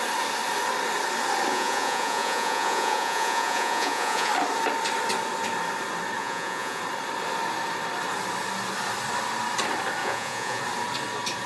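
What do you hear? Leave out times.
Steady hissing hum throughout, with scattered sharp clicks and taps from a hand screwdriver fastening screws at the glass edge of a wooden wall clock and from the clock being handled.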